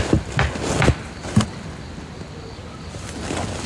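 A quick run of sharp knocks, about two a second, that stops about a second in, with one more knock shortly after. Near the end comes a soft rustle of leaves and twigs as a dug-up tree stump is lifted.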